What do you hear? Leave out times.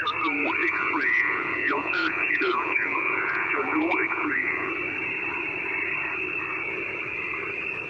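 Single-sideband voice received from the QO-100 satellite through the transceiver's speaker.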